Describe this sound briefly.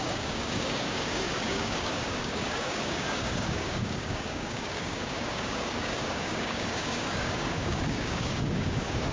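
Wind buffeting a camera microphone in uneven gusts, heavy low rumbles over a steady outdoor hiss.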